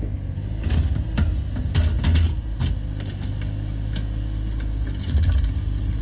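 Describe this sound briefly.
Cat 304 mini excavator's diesel engine running steadily under load, with frequent sharp cracks and knocks from the bucket working through brush and rock.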